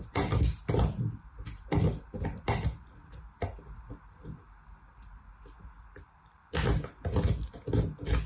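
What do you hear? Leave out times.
A bar of soap scraped against a small handheld metal grater, shaving off flakes. It comes in two runs of quick scraping strokes.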